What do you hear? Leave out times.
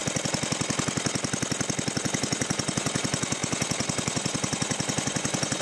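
Cast-iron Briggs & Stratton single-cylinder four-stroke engine, fitted with a glass head and running on natural gas, running steadily with a rapid, even beat of firing pulses.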